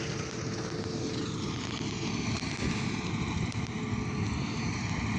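Motor grader's diesel engine running steadily as the machine works the dirt road bed.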